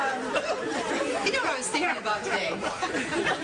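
Several voices talking over one another at once, a tangle of chatter with no single clear line of words.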